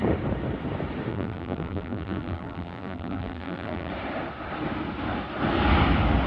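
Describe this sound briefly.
Jet airliner engines at a distance.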